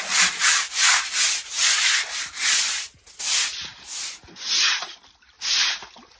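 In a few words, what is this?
broom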